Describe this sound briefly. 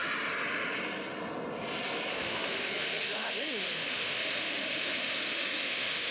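Model jet's 80-newton Swiwin kerosene turbine running, a steady rush with a high whine on top.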